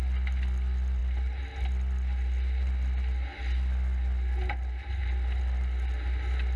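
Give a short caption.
Case skid steer loader's diesel engine running steadily with a deep drone.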